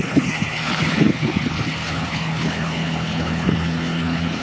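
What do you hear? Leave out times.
Diesel railcar's engine running under power with a steady hum while it gives off exhaust smoke.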